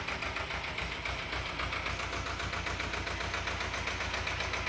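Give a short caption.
Sonalika mini tractor's diesel engine running steadily, with a low, fast even pulse.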